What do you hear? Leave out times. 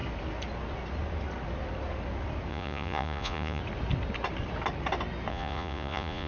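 A person eating by hand from a ceramic plate.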